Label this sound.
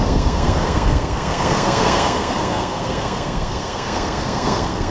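ship bow wave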